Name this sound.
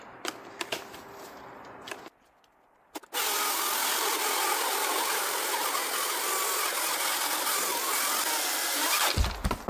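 chainsaw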